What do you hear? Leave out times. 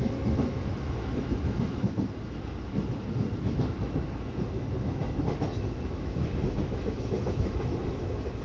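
Seibu 2000 series electric commuter train accelerating, heard on board.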